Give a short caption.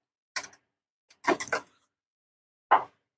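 Small objects being handled on a phone-repair bench.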